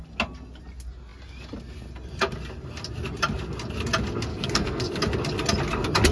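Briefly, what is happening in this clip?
Small diesel boat engine being hand-cranked.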